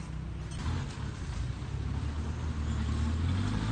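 Road vehicle engine accelerating: a low hum that rises steadily in pitch and grows louder from about a second in, over steady street noise.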